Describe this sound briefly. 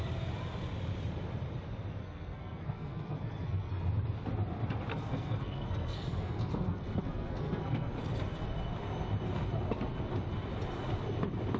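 Siemens Combino low-floor trams passing along a city street, a steady rumble over the traffic noise.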